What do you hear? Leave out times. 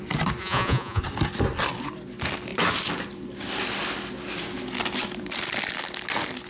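Plastic wrapper of a trading card pack crinkling and being torn open by hand in a run of sharp crackles, with a cardboard box being handled.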